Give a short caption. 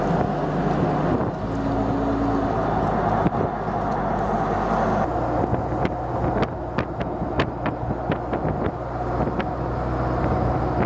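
Engines of Army Infantry Squad Vehicles, light open-frame military trucks, running steadily as the convoy drives along a road, with road and engine noise throughout. The engine tone changes pitch a few times, and there are many light clicks and knocks in the later part.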